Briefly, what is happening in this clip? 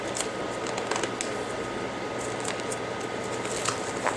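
Steady blowing hiss of a hot-air rework station heating a phone logic board.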